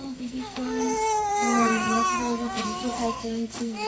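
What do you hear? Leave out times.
A baby crying in a string of long, wavering wails with short breaths between them.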